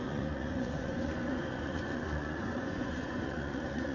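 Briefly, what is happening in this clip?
A loud, steady roar of noise that does not change, with a few faint sharp clicks of a knife on a plastic cutting board.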